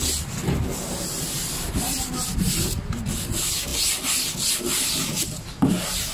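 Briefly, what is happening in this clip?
A hand brush scrubbing car bodywork, working along the panel seams and trim in uneven strokes with short pauses, and a few sharp knocks from the tool against the car.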